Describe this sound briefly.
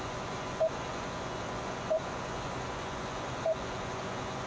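Steady engine and road noise inside a truck's cab driving on a snow-covered highway.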